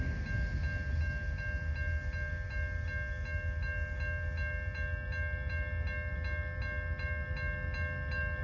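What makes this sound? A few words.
crossing bell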